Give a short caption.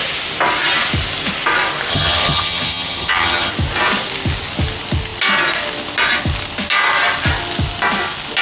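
Metal spatula scraping across the steel top of a Pit Boss four-burner griddle, pushing chopped carne asada aside and scraping the cooking surface clean, over a steady sizzle of meat and grease.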